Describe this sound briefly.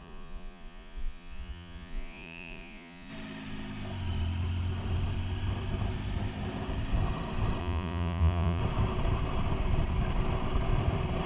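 Triumph motorcycle engine running under way, with wind and road noise on a helmet-mounted microphone.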